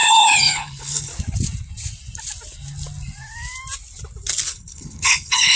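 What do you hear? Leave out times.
Mille Fleur mix roosters crowing.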